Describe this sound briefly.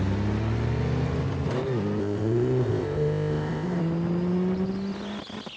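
Motorcycle engine heard from on board, pulling hard under acceleration. Its pitch climbs steadily.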